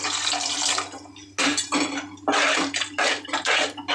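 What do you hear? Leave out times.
Metal ladle stirring watery egg gravy in an aluminium pot.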